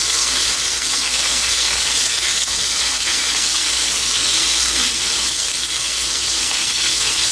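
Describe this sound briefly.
Marinated fish pieces shallow-frying in hot oil in a pan over a low flame, giving a steady sizzle.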